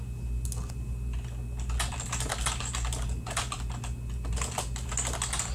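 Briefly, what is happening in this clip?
Typing on a computer keyboard: short irregular keystrokes in clusters with brief pauses, over a steady low hum.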